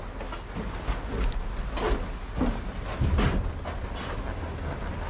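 A heavy Harley-Davidson touring motorcycle being rolled by hand out of an enclosed trailer, its wheels rumbling over the floor with irregular knocks and clatters, the loudest about two and three and a half seconds in.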